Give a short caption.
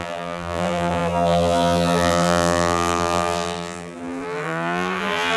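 Hill-climb race cars accelerating past one after another.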